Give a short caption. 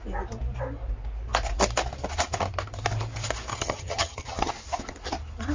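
Paper and a thin paperboard gift box being handled and opened by hand: a run of short crinkles, rustles and flap clicks over a low steady hum.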